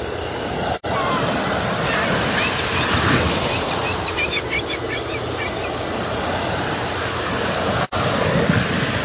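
Small waves breaking and washing up a sandy beach: a steady hiss of surf that swells louder in the middle, then eases. The sound cuts out for an instant twice.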